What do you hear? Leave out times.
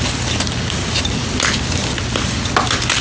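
Hands crushing and crumbling blocks of gym chalk (magnesium carbonate) over a bed of broken chalk: a continuous gritty crunching with sharp snaps at irregular moments as pieces break apart.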